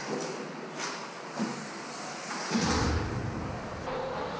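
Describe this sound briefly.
Ice hockey play on a rink heard close to the goal net: scattered sharp clicks and knocks from sticks, puck and skates.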